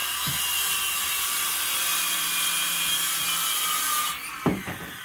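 Ryobi cordless circular saw ripping a narrow strip off a wooden board along an edge guide. The cut ends about four seconds in and the blade winds down, with a sharp knock just after.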